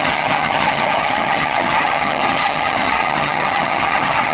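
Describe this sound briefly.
Small model hit-and-miss engine running steadily with a fast, even run of strokes, belt-driving an antique pencil sharpener.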